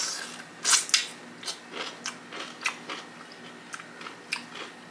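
Crisp crunching of a dill pickle being bitten and chewed close to the microphone: a bite at the start, loud sharp crunches about a second in, then smaller crunches that thin out toward the end.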